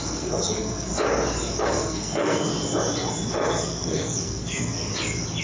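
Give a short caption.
Whiteboard marker writing: a few short knocks of the pen on the board and brief squeaks of the tip. Behind it a cricket chirps steadily in quick, even pulses.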